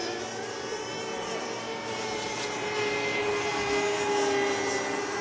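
Engines of several radio-controlled racing power boats running at high revs, a mix of steady, high-pitched whines that shift in pitch. It gets louder about three and a half to four and a half seconds in as two boats pass close at speed.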